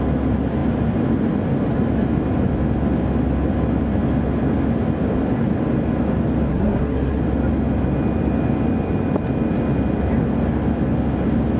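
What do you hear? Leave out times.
Airbus A319 in its climb after take-off, heard inside the cabin over the wing: engines and airflow making a steady rushing noise with a constant low hum.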